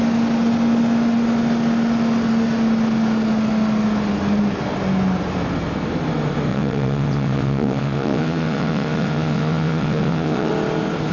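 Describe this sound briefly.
BMW M3 E30 with a DTM racing engine, heard from inside the cabin at speed. The four-cylinder's note falls as the car slows for corners and climbs again under acceleration.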